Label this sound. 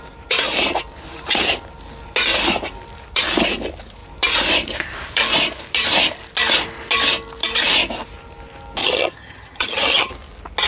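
spatula stirring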